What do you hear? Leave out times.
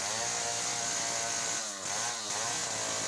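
Two-stroke chainsaw running at full throttle while cross-cutting a large hardwood log.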